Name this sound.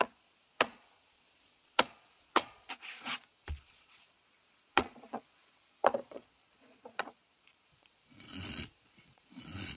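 hand tool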